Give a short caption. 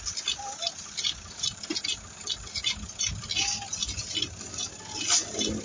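Hot bitumen sprayed from a hand-held lance onto loose stone chips: a spattering hiss with irregular crackles. A tractor engine runs low underneath.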